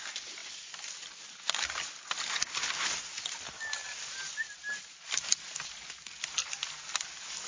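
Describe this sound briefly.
Dead branches and poles rustling and crackling in dry leaf litter as they are carried and dragged.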